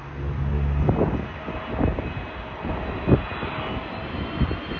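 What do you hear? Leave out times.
Boeing 777 jet on final approach passing low overhead.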